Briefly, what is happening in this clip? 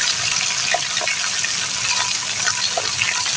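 Green shoots and leaves frying in hot oil in a wok, a steady sizzle with scattered small pops and clicks.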